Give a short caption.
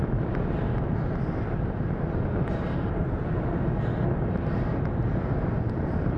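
Steady low rumble of noise with faint scattered crackles, like a distant vehicle or machine drone.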